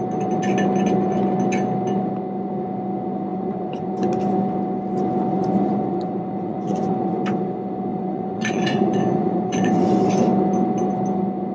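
Paper rustling and small clicks and clinks as a glass test tube and folded paper of sulfur and iron powder are handled, over a steady low hum. The rustling is strongest a little past the middle.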